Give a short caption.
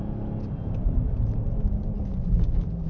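800-horsepower Dodge Challenger's supercharged V8 pulling hard at speed. Its note climbs steadily under throttle and falls back abruptly several times, at shifts or lifts.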